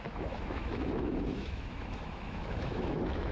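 Wind buffeting the microphone of a camera riding along on a mountain bike, over the hiss and rumble of the bike's tyres rolling on leaf-covered dirt trail, with a few sharp clicks near the start. The wind rush swells twice, about half a second in and again about two and a half seconds in.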